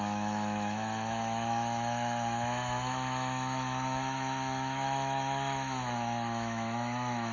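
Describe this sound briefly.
Chainsaw running at high speed while cutting through a felled tree trunk, its pitch wavering with the load.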